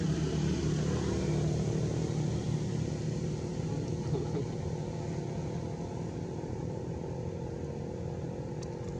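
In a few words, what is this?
engine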